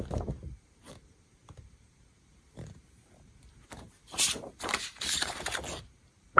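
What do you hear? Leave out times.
Glossy paper pages being handled and turned, with bursts of rustling and sliding paper and a single sharp tap late on.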